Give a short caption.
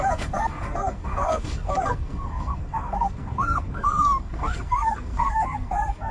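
Several newborn puppies whimpering and whining at once: a continuous chorus of short, high, rising-and-falling cries that overlap one another.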